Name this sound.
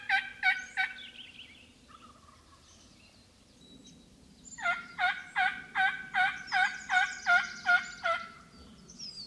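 turkey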